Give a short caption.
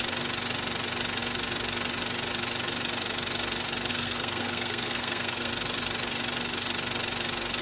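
Cine film projector running steadily: a constant mechanical rattle with a steady hum that stays the same throughout.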